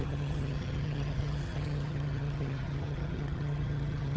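Motor scooter riding down a long descent on a rain-wet road: a steady low rumble of engine, tyres and wind.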